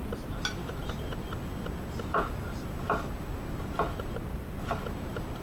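Condor Nessmuk knife slicing a radish on a wooden cutting board. Four sharp knocks of the blade cutting through to the board come about a second apart, starting about two seconds in.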